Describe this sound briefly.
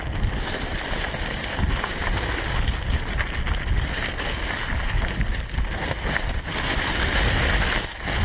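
Mountain bike riding fast down a rocky trail: tyres rumbling and rattling over stones, with wind noise on the microphone.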